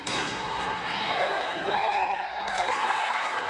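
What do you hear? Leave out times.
Basketball game sounds echoing in a gymnasium: the ball bouncing, sneakers squeaking on the hardwood floor and players calling out.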